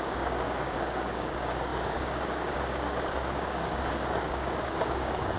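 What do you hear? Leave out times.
Heavy downpour of rain, a steady even wash of drops.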